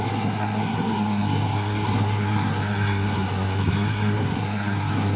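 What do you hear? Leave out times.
CAT D6R XL bulldozer's diesel engine running steadily as it clears brush.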